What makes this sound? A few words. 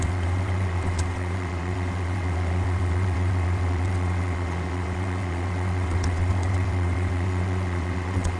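computer keyboard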